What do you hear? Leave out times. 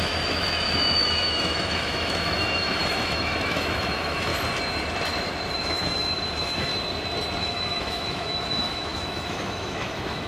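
Diesel locomotive running as it passes.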